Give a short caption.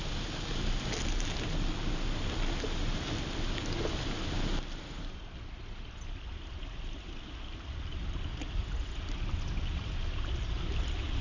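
Campfire burning with a steady crackle, while hands break open a baked salt crust and tear apart a roast chicken, with a few sharp cracks and snaps.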